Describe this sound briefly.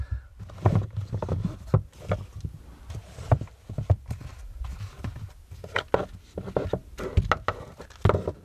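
Shoes being picked up and set down on a closet shelf: a run of irregular knocks, thuds and rustles, with handling of the camera.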